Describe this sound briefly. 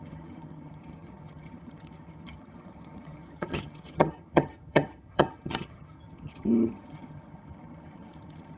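Hammer blows cracking TV deflection yokes, breaking the ferrite core and plastic so the copper winding comes free.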